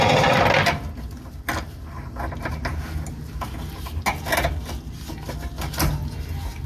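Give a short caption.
Metal drive parts of a GE washing machine being handled by hand.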